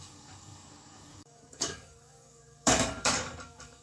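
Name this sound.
pot lid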